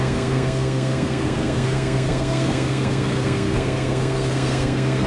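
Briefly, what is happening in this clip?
Motorboat engine running steadily at speed, a steady hum under the loud hiss of spray off the bow and wind on the microphone.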